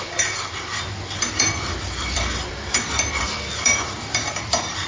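Metal teaspoon stirring a hot lemon-ginger drink in a ceramic mug, mixing in honey, with light liquid swishing and sharp, irregular clinks against the mug's sides.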